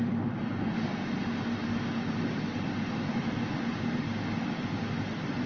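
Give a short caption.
Running noise of a City Night Line passenger coach at speed, heard from inside the carriage.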